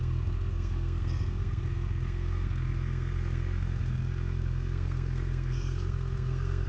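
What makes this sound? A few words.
motorcycle engine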